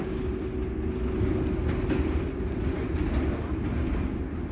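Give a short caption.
Irizar ie tram electric bus standing at the stop, giving a steady low rumble.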